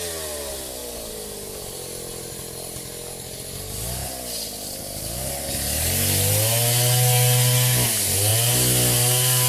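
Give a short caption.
Chainsaw cutting timber.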